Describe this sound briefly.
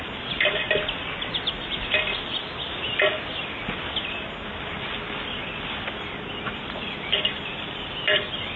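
A bird's beak pecking at a car wheel, attacking its own reflection.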